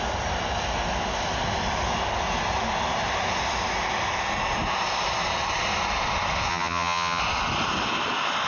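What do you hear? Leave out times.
Pilatus PC-24 business jet taxiing, its two Williams FJ44 turbofans whining steadily over a rushing hiss.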